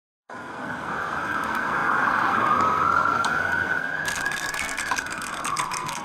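A siren wailing slowly, rising and falling in pitch over a steady background hiss, starting about half a second in after a moment of silence. From about four seconds in, quick clicks of typing on a computer keyboard join it.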